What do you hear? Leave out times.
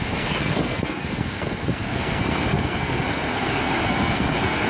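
Ocean surf breaking and washing in, a continuous rushing roar of foaming water that swells and eases several times as successive waves break.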